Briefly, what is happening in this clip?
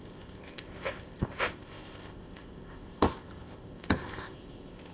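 A person biting and chewing food close to the microphone.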